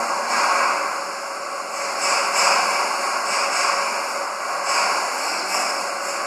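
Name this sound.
breathing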